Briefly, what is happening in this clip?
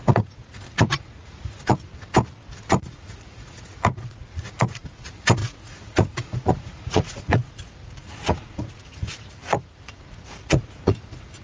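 A kitchen knife chopping on a wooden cutting board.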